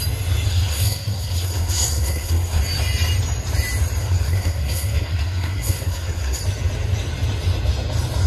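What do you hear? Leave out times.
A freight train's cars rolling past: a steady, heavy low rumble.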